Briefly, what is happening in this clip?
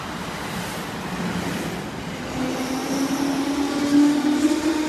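JR West 321 series electric train running through a station, building up to a steady rush with wheels clacking in a regular rhythm over the rail joints. Later a rising motor whine comes in as a JR 201 series electric train pulls away.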